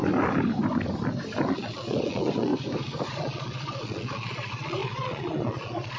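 A small motorcycle engine running steadily under way, a low pulsing drone.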